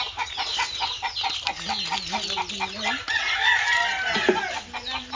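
Native chickens clucking continuously in quick short calls, with a rooster crowing.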